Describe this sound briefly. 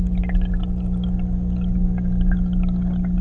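Underwater sound inside an aquarium.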